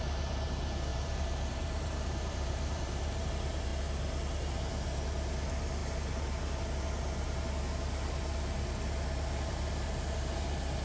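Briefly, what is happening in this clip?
Helicopter in flight heard from inside the cabin: a loud, steady drone of turbine engine and rotor.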